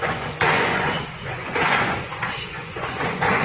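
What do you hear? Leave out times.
Volvo crawler excavator's diesel engine running steadily under load while its steel bucket scrapes and knocks through loose rock.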